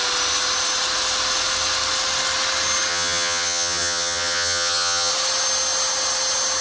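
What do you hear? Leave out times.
Electric angle grinder switched on with nothing to cut.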